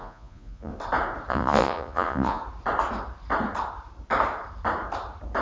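Table tennis rally: the ball clicking off the players' bats and bouncing on the table in a steady alternation, about two hits a second, with a little hall echo after each.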